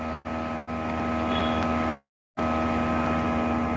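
A steady buzzing hum with a fixed pitch coming over a Zoom call's audio, cutting out briefly three times, longest near the middle.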